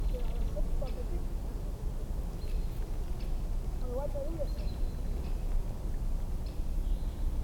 ambience at an artificial pond near Warta river. mostly birds and insects. occasionally a fish jumps out of the water. some timid frog croaks. two fisherman talking briefly. (roland r-07)